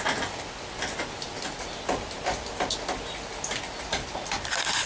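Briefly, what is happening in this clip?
Scattered light taps, clicks and scrapes of gloved hands handling a fibreglass boat hardtop.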